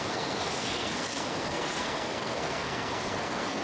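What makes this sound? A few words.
ambient noise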